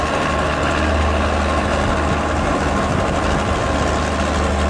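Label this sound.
bulldozer engine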